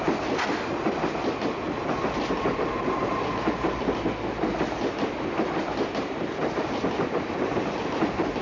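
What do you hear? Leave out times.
An SNCF AGC regional railcar running on diesel power passes close by, its engines running under the clicking of wheels over rail joints.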